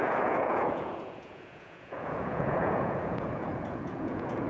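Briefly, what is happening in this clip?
Roar of a formation of air-show jets flying overhead trailing smoke.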